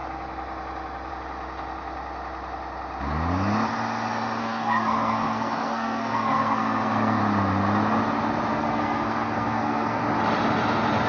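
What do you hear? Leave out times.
Claas Mercator 75 combine harvester: the engine runs low.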